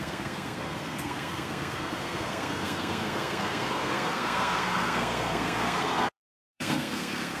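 Steady noise of motor traffic with a vehicle engine running, broken by a sudden half-second gap of silence about six seconds in.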